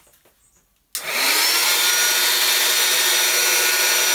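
Small electric blower on a bottom-blast forge's air tube, switched on about a second in: its whine rises as it spins up, then it runs steadily with a rush of air.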